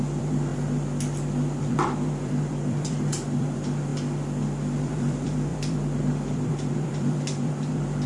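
Steady low mechanical hum, with scattered faint clicks of a screwdriver turning the screws of a metal padlock.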